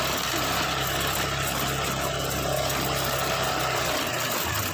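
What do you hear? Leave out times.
Small motorcycle engine running steadily under way, with the rush of riding.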